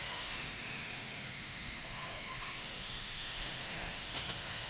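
Insects droning steadily at a high pitch, the tone wavering and dipping slightly about two seconds in, with one short click near the end.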